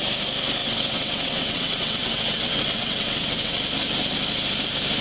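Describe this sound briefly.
Engine-driven coffee huller running steadily while dry coffee beans are fed through it and hulled, giving a continuous loud mechanical drone with a hissing, rubbing grind of beans in the hulling chamber.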